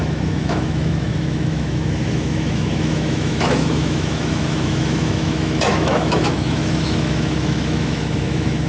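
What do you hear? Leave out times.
Hitachi ZAXIS 130LCN tracked excavator's diesel engine running steadily while the arm, bucket and upper structure are worked.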